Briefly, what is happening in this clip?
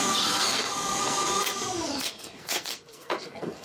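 Woodworking in pine: knocks and clicks of boards being handled.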